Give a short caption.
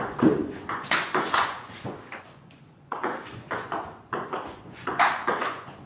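Table tennis ball clicking off the bats and the table in quick rallies, one bat faced with long-pips rubber playing backhand attacks against backspin. The clicks come in runs with brief pauses between rallies.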